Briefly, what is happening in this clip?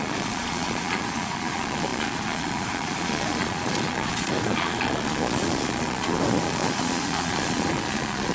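Heavy machinery engine running steadily, with wind gusting on the microphone and a few short metallic clanks.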